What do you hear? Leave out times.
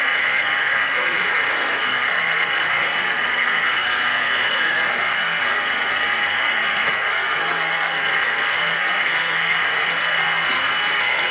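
HO-scale model train running along the track, heard from on board: a steady rolling rattle of wheels on rail.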